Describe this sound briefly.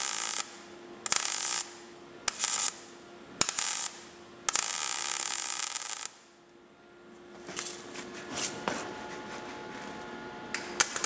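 MIG welder arc crackling in bursts as short stitch welds are laid on thin car-body sheet steel.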